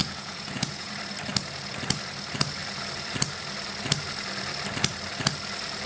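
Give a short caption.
M91 vertical single-cylinder four-stroke hit-and-miss model engine running fully warmed up, with the head hot.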